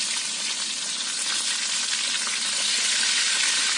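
Food frying in hot oil in a wok over a wood fire: a steady, even sizzle.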